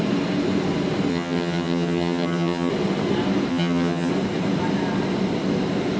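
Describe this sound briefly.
Steady cabin noise inside a Boeing 737-800 on approach: a low, even drone of its CFM56 jet engines and air rushing past the fuselage.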